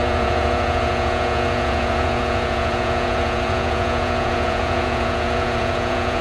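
Hardinge HLV-H toolroom lathe running at a steady speed, its spindle drive giving a steady, even whine of several pitches over a low hum.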